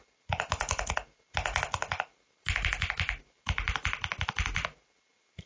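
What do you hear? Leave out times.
Typing on a custom KBD67 Lite R3 mechanical keyboard: lubed KTT Strawberry linear switches on an acrylic plate in a stacked acrylic gasket-mount case, dampened with foam, under Cherry-profile doubleshot ABS keycaps.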